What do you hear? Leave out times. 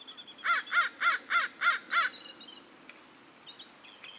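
Outdoor birdsong: small birds chirping and twittering.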